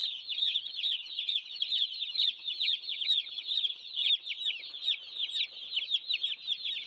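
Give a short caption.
A large flock of day-old chicks peeping without a break: a dense chorus of many short, high cheeps overlapping.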